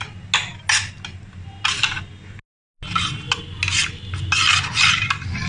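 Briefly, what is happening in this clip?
Steel spoon stirring milk powder into milk in a stainless steel bowl, clinking and scraping against the bowl.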